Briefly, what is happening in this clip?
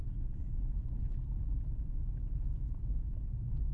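Car driving on a dirt road, heard from inside the cabin: a steady low rumble of engine and tyres on the unpaved surface, with occasional faint ticks.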